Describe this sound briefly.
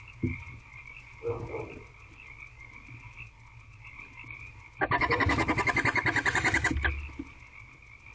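Barn owls in a nest box giving rapid chittering calls, a fast rattle of pulses.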